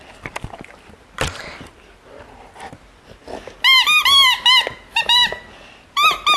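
A dog chewing a spiky rubber squeaky ball: soft chewing clicks at first, then the squeaker gives a quick run of short high squeaks that rise and fall in pitch from about halfway through, and another run near the end.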